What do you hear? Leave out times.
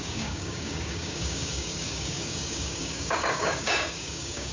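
Dishes and kitchen utensils clattering.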